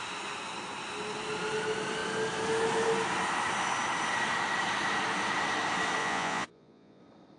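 Lockheed Martin F-22 Raptor's twin Pratt & Whitney F119 turbofans running at taxi: a steady jet hiss with a high whine that rises in pitch about one and a half seconds in and grows louder as the jet rolls past. Near the end the sound cuts off abruptly to a much fainter hiss.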